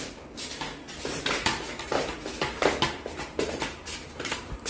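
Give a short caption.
Footsteps in rubber slide sandals slapping and clicking irregularly on a hard floor.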